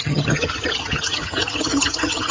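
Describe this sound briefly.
Thin stream of water pouring from a village fountain's metal spout into a stone trough, splashing steadily.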